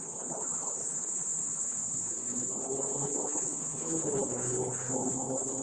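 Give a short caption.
Steady high-pitched insect chorus that goes on unbroken without a pause.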